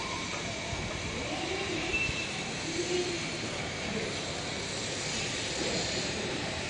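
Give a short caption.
Steady outdoor background noise, a continuous hiss and rumble typical of distant city traffic.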